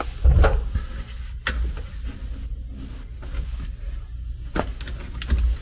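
A few sharp clicks and knocks, with a low rumble between them, from hands working the wiring inside a sheet-metal air handler cabinet.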